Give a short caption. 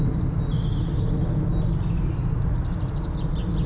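Outdoor ambience heard through a wired omnidirectional lavalier held at arm's length for a silence test.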